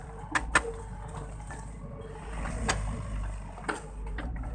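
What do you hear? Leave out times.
Sany SY55C mini excavator working, its diesel engine running with a steady low rumble.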